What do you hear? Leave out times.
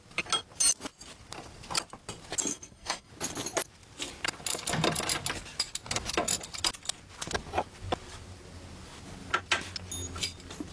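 Hand tools clinking and clanking against the metal of a Mazda Miata's front steering and suspension parts as they are fitted.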